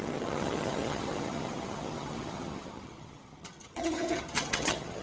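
Ocean surf washing on a beach, a steady rushing that fades down over the first three seconds or so. About four seconds in, a few short clicks and clinks begin.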